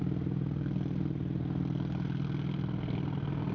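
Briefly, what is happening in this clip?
Piston-engine propeller aircraft in three edited takes. First a formation of four warbirds passes with its engine tone sliding down in pitch.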